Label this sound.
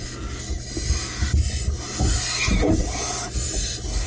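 barn owl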